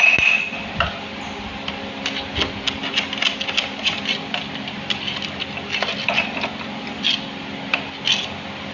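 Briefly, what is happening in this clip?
Steel hand tools clinking and tapping against the timing gears and front plate of a Perkins four-cylinder diesel engine block.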